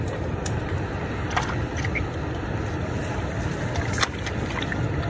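Steady rushing of fast, turbulent river water flowing out below a dam, heavy and low, with a few faint short calls and a single click.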